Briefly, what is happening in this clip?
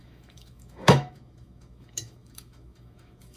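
Metal tongs laying marinated pork onto the wire rack of a glass-bowl countertop oven.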